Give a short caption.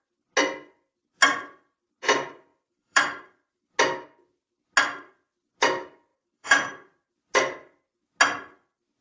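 Comtoise clock ticking steadily at about 70 beats a minute, each tick a sharp click that dies away quickly.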